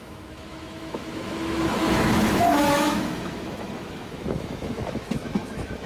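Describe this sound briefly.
An oncoming train's locomotive sounds its horn as it closes in and passes.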